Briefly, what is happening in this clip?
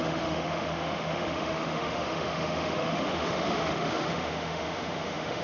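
General Electric 8000 BTU window air conditioner (model AEW08LQQ1) running: a steady rush of fan air with a low hum underneath.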